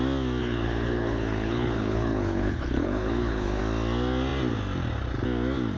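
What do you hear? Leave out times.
Dirt bike engine working hard up a steep, rutted hill climb, its revs rising and falling over and over.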